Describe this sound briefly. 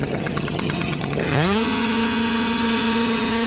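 Two-stroke chainsaw idling.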